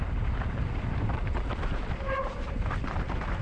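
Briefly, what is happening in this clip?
Mountain bike descending rough dirt singletrack: wind buffeting the helmet-mounted microphone and the bike rattling over the trail, with a steady high buzz from the rear hub's freewheel that comes and goes while the rider coasts.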